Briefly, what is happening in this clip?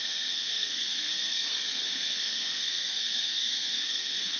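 Steady high-pitched insect chorus droning without a break.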